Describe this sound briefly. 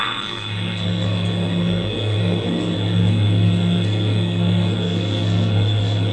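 Steady electrical mains hum with a faint high whine.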